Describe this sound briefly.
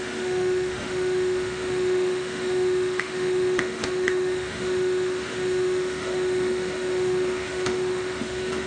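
Vacuum hold-down blower of a CNC knife-cutting table running steadily.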